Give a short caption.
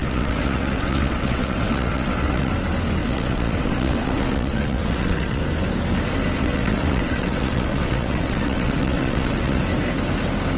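Truck engine running as the truck crawls over a rough, rocky dirt track, with a thin steady whine over the engine.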